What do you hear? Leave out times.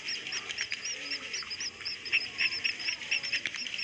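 Edible-nest swiftlets calling in a swiftlet house, the roosting call (suara inap).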